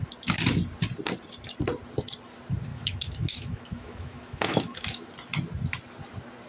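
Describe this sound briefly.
Plastic parts of a Tobot combining robot toy clicking and clattering as they are handled and fitted together, in irregular short clicks and knocks.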